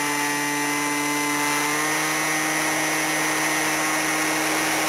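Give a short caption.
Electric motor of a Zoom RC model plane running with a steady whine over a loud rushing noise.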